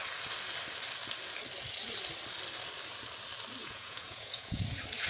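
Batter-coated potato pieces frying in hot oil in a kadai: a steady sizzle, with a few dull low knocks at the start and again near the end.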